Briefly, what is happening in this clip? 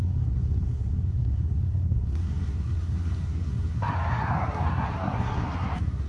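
Steady low rumble of a vehicle in motion, with a few short swells of hiss over it.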